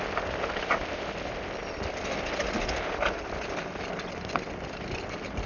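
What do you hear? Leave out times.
Mountain bike rolling fast downhill on a rough dirt and gravel road: steady wind rush on the microphone and tyre crunch, with a few sharp clicks and knocks from the bike over bumps.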